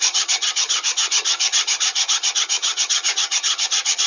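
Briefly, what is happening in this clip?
A die-cast metal toy car body rubbed rapidly back and forth on a sheet of sandpaper, a steady rasping scrape of quick even strokes.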